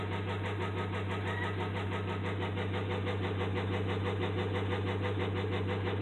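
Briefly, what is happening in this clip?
Dodge Ram's 5.7 Hemi V8 running steadily at idle with a rapid, even knock, the sign of worn connecting rod and crankshaft bearings.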